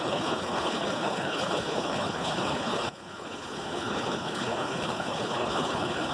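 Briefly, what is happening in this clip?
Belt conveyor running: a steady, loud rushing noise of the moving belt over its idler rollers.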